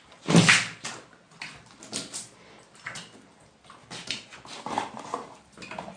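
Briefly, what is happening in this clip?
Water thrown by hand from a small container splashing against the tiled walls and floor of a bathroom as it is rinsed, in repeated splashes.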